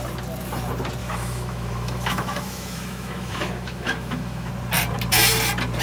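Diesel engine of a JCB 3DX backhoe loader running steadily under hydraulic load while the backhoe arm swings and the bucket digs, with creaks and clanks from the arm and bucket. There is a short burst of noise about five seconds in and a sharp knock near the end.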